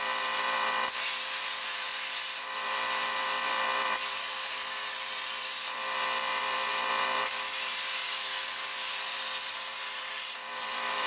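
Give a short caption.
CNC plasma cutter cutting steel plate: a steady hiss of the plasma arc over the machine's whine.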